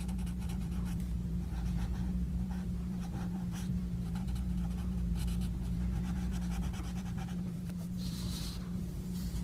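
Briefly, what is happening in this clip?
Marker tip scratching on a paper sticker label in quick repeated strokes as a drawing is coloured in, over a steady low hum.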